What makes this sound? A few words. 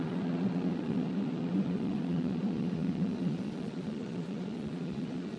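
car wash blower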